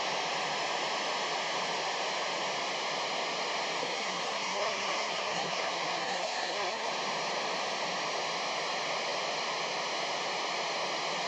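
Steady hiss of FM static from a Kenwood handheld 2-metre amateur radio receiver, its squelch open with no voice coming down from the International Space Station.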